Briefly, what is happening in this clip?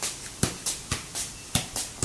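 Football being juggled with the feet.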